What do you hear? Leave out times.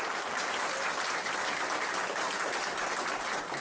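Audience clapping.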